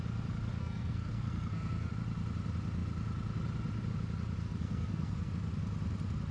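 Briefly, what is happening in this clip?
Polaris Sportsman ATV engine running steadily.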